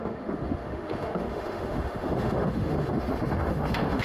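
Skateboard wheels rolling over concrete, a steady rumble that grows louder, with a few sharp clicks along the way. Wind buffets the microphone.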